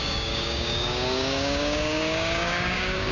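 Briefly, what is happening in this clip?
Triumph Speed Triple's three-cylinder engine under way, with heavy wind rush on the microphone.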